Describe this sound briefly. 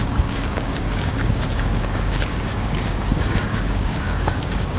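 Hand scratching through a pony's shaggy coat in quick, repeated rubbing strokes.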